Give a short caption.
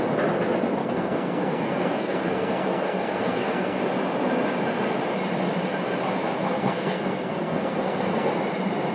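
Container freight train's wagons rolling past at speed, a steady rumble of wheels on rail with a few sharp clicks as wheels cross rail joints.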